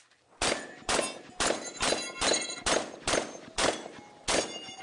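Nine rapid shotgun shots, about two a second, each with the ring of struck steel targets after it.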